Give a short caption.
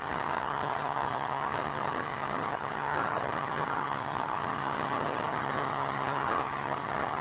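Steady wind rush over the rider's camera microphone on a cruiser motorcycle at road speed, with the motorcycle engine running steadily underneath.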